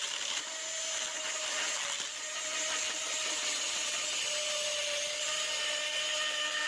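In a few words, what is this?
hand blender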